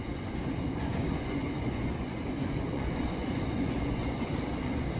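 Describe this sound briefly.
Freight train of tank-container wagons rolling past on the rails.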